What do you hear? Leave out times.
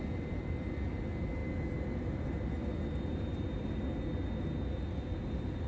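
Cabin noise inside an Airbus A321 on approach to landing: a steady, even rumble of engines and airflow with a faint steady whine over it.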